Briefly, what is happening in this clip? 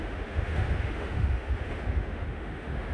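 Sea surf washing against rocky cliffs below, with wind buffeting the microphone in uneven low gusts.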